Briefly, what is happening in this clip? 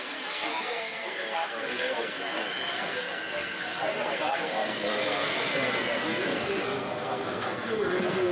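Electric ducted fan of a radio-controlled scale airliner jet whining as it flies past, the whine sliding slowly down in pitch.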